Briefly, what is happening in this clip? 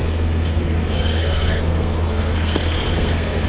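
Wind and sea on a rock jetty over a steady low drone.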